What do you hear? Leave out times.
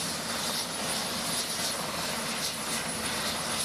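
Eurocopter EC130 B4 helicopter coming in to land and hovering low over the pad: its rotor and turboshaft engine run with a loud, steady, even noise and a thin high whine over it throughout.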